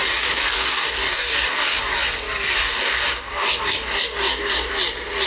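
Stock car race engines: a continuous roar with engine notes that fall in pitch one after another, two or three a second, like a pack of cars going by at speed.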